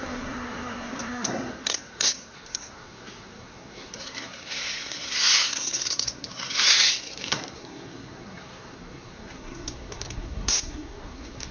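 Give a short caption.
Handling noises from a WE SCAR gas-blowback airsoft rifle and its magazine: a few sharp clicks and two pairs of short hissing bursts.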